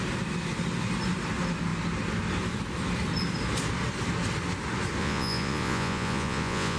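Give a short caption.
Diesel freight train passing: the locomotives' engines running and the wagons rolling over the rails in a steady rumble.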